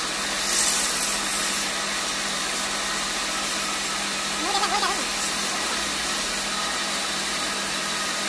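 Wood lathe running with a steady hum while a chisel cuts into a spinning wooden spindle, giving a continuous hiss. About halfway through, a short wavering call sounds over it.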